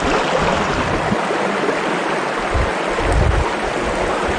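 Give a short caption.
Shallow stream flowing over stones and gravel, a steady wash of water sound.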